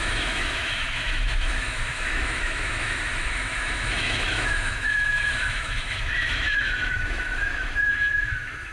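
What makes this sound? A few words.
skiing wind noise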